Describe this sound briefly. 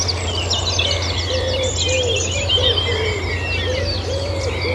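Many birds chirping and singing at once in a countryside soundscape, with a lower repeated call that comes and goes, over a steady low hum.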